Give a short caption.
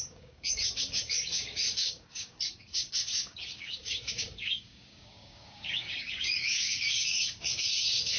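A flock of budgerigars chattering: a dense, continuous warble of chirps and squeaks.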